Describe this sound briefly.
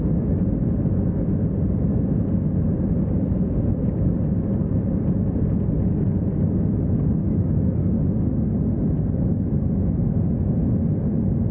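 Cabin noise of an Airbus A320-211 on its take-off roll and lift-off, with the CFM56 engines at take-off thrust. It is heard from inside the cabin as a steady, loud, low rumble with a faint steady drone on top.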